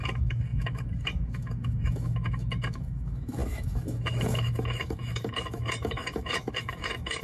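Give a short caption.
Ratchet wrench clicking rapidly in long runs as a clutch puller bolt is threaded into the drive clutch of a John Deere Gator XUV550, with a few metal knocks and a steady low hum underneath.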